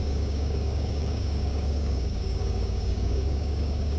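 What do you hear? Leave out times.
1972 Winnebago Brave motorhome under way, heard from inside the cab: a steady low rumble of engine and road noise.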